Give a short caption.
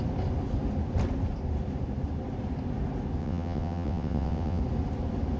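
Steady engine and road noise inside a moving vehicle's cabin at highway speed.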